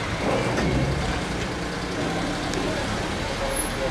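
A steady low rumble like a motor vehicle's engine running nearby, with faint voices and a few light clicks over it.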